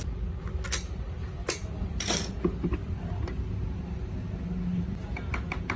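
Scattered sharp clicks and knocks of lead-acid battery plates and separator sheets being handled and set into a plastic battery case, with a cluster of small ticks near the end, over a steady low rumble.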